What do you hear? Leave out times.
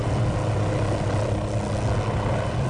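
Small turbine helicopter running on the ground: a steady rotor beat under a high turbine whine that slowly rises in pitch.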